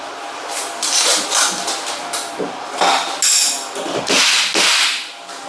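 Pneumatic nail gun firing about six shots in two-shot pairs, each a sharp crack with a short hiss of exhaust air, nailing the shimmed hinge-side door jamb in place.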